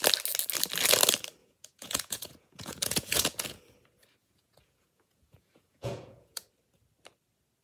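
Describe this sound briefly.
Foil wrapper of a trading-card pack being torn open and crinkled.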